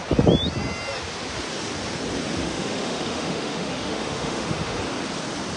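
Steady wash of sea surf mixed with wind buffeting the phone's microphone, with a short louder gust about half a second in.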